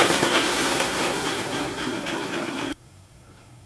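A dog panting, which cuts off suddenly about three seconds in.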